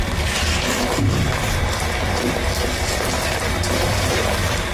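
Butter, sugar and milk caramel bubbling in a pan on a low flame as it cooks down toward brown: a faint, steady crackle of tiny pops while it is stirred, with a soft low knock about a second in.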